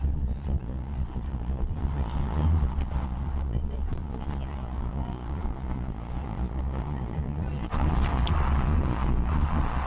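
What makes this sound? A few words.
wind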